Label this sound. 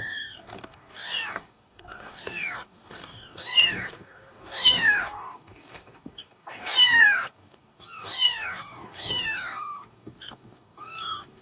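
kitten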